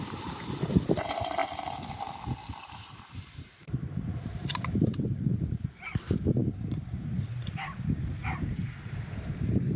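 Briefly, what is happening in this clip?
Camp cooking sounds in several short cuts.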